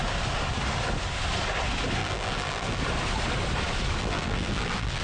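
Steady wind buffeting the microphone over rushing, splashing water, with a boat engine running under it.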